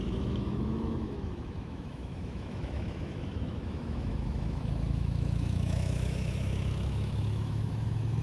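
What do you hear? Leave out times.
Diesel truck engine running with road traffic passing, a steady low rumble.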